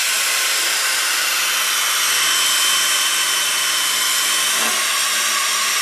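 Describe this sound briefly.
Small corded rotary tool running against the rusty steel bed rail of a pickup, cleaning rust off it: a steady high whine with a hissing scrape, its pitch shifting a little as it works.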